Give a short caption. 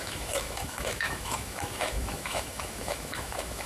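A person chewing and crunching crisp food close to the microphone, with frequent irregular bites and smacks.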